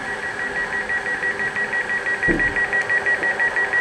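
Door-closing warning from the sound decoder of a Brawa H0 model of a DB Twindexx Vario double-deck train, played through the model's small loudspeaker: a rapid high beeping, about six beeps a second, that stops near the end. A low thud comes about halfway through.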